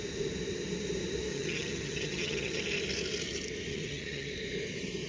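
Steam hissing from a leaking compression nut on a 5-inch gauge model steam locomotive, with a stronger rush of hiss for about two seconds near the middle.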